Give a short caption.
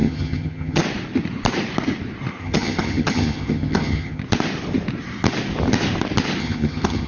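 Fireworks going off.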